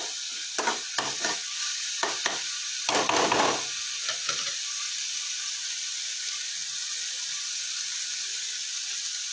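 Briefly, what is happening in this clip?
Onion-tomato masala sizzling in oil in a steel kadhai, with a perforated steel spoon scraping and clinking against the pan as it is stirred.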